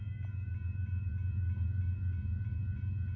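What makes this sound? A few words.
crossing bell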